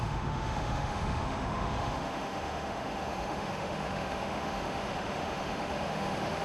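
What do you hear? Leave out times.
Aircraft tow tractor's engine running steadily, with a steady higher hum over its low note.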